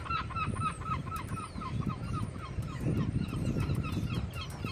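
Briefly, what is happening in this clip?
Gulls calling.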